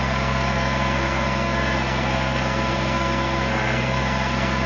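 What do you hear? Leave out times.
Kubota BX23S's three-cylinder diesel engine running steadily while its backhoe digs a trench in hard shale, the engine note shifting briefly a few times as the boom and bucket work.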